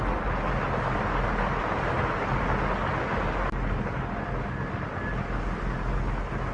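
Steady room tone: an even hiss over a low hum, with a brief tick at the start and the hiss turning slightly duller about three and a half seconds in.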